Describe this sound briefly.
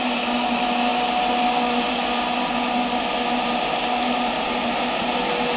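Self-propelled forage harvester running steadily while chopping maize, mixed with the engines of the tractors drawing the silage trailers alongside: a continuous mechanical drone with a steady whine.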